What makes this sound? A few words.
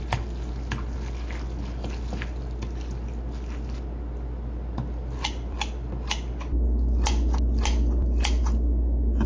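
scissors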